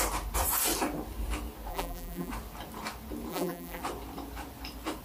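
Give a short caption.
A person chewing raw salad vegetables close to the microphone.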